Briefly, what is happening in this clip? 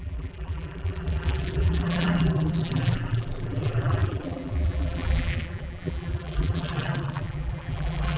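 Harley-Davidson V-twin motorcycle engine running under way, its pitch rising and falling with the throttle.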